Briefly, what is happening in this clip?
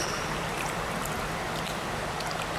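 An inflatable rowing boat moving through still floodwater: a steady wash of water from the oars.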